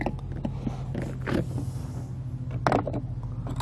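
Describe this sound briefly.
Plastic valve caps being twisted shut on an inflatable kayak's recessed air valves: scattered light clicks and knocks with handling rubs, over a steady low hum.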